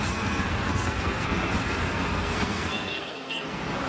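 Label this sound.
traffic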